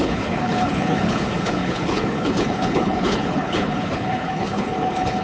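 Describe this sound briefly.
Railway passenger coaches rolling past close by, their wheels clattering over the rail joints, with a thin steady high squeal coming and going.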